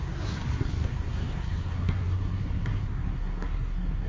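An engine running steadily with a low, even hum, with a few faint clicks over it.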